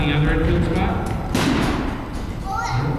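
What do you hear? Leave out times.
Indistinct voices talking in a large, echoing gym hall.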